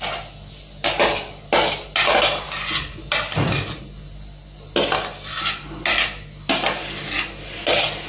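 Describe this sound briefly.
Stainless steel spoon and plate clinking and scraping against a steel mixer-grinder jar in quick, irregular strokes as roasted raw papaya pieces are scraped off the plate into the jar.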